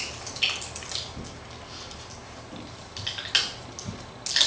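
Small crackles and clicks of thin plastic and foil as a prefilled communion cup is opened by hand, its seal peeled back, in a few short spurts near the start, about three and a half seconds in and near the end.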